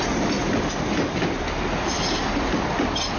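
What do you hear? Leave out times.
A passenger train moving through the station.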